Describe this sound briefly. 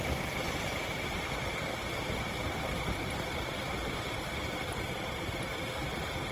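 Steady engine and road noise from the moving vehicle that carries the microphone, with wind buffeting the microphone in irregular low thumps.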